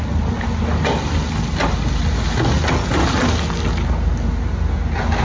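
Heavy construction machine engine running steadily, with a run of irregular knocks and scrapes in the middle from material or metal parts being moved.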